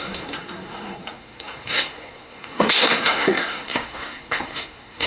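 A hydraulic lift table carrying a steel cabinet, its release handle worked to lower the load: scattered metallic clicks and knocks, with a short rushing scrape about two and a half seconds in.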